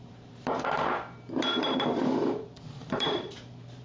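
Kitchen dishes and utensils clinking: three sharp clinks of glass, ceramic or metal, the second and third ringing briefly, with handling noise after the first two.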